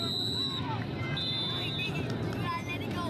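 Two short, steady referee's whistle blasts, about a second apart, over the continuous chatter of a stadium crowd.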